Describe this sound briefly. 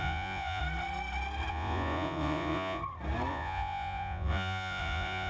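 Toyota Supra drift car's 2JZ straight-six engine revving up and down over and over as it slides through corners, with tyres skidding and squealing.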